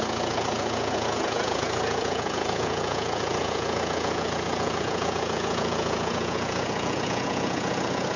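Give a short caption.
The twin Fordson Super Major four-cylinder diesel engines of a Doe Triple-D tractor running steadily, newly revived after 30 years laid up in a barn.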